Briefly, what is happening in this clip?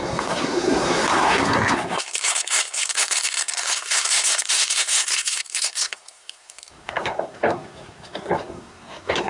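Sailboat rigging rattling and clicking as the mainsail is taken down at the mast: the halyard, blocks and sail slides working.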